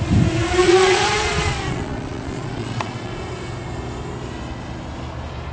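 Walkera F210 racing quadcopter's motors and propellers whining as it flies past close by. The pitch rises, the whine is loudest about half a second in, and then it drops and fades as the quad moves away. Wind buffets the microphone at the start, and there is a single sharp click about two and a half seconds in.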